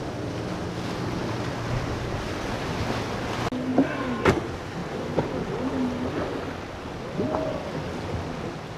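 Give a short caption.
Outboard boat engines running through rough inlet chop, with a steady drone over the rush of breaking waves and spray and some wind on the microphone.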